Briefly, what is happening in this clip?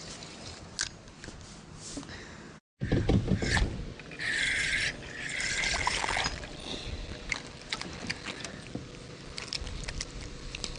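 Fishing tackle being handled in a kayak: scrapes, rubs and clicks of the spinning rod, reel and line against the hull.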